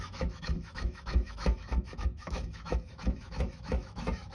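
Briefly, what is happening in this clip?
Wooden slotted spatula scraping rapidly back and forth across the bottom of a burnt pan with liquid in it, working the burnt-on black residue loose. The strokes pause briefly a few times.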